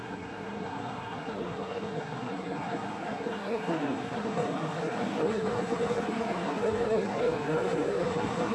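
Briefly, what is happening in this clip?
Class 175 diesel multiple unit running in along the platform.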